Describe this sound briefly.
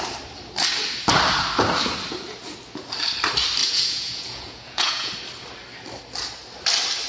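Inline hockey stick and puck impacts.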